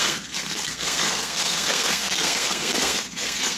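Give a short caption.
Clear plastic packaging crinkling and rustling as lure packets are handled and pulled from a plastic bag.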